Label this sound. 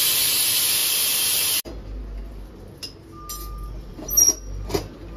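pressure cooker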